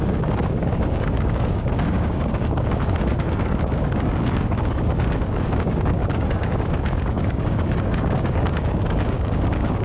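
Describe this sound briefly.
Steady rush of wind over a tail-mounted microphone, with the drone of a Cessna's piston engine and propeller underneath.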